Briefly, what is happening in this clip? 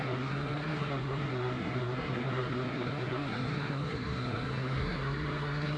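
Motor and propellers of a radio-controlled model aircraft, heard loud and close from its onboard camera: a steady hum with a higher whine.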